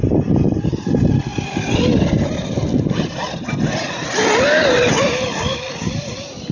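Redcat Machete 6S brushless electric RC monster truck driving fast across grass, its motor whine rising and falling with the throttle, loudest about four and a half seconds in as it passes close. Rough low gusts of wind or tyre noise run under it.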